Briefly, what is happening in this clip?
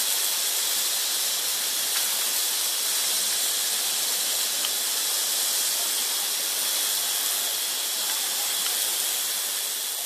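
Steady, even hiss of recording noise.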